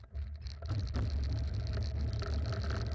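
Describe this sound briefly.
Soapbox cart rolling fast downhill on asphalt, with no engine: the wheels rumble on the road and wind buffets the onboard camera's microphone.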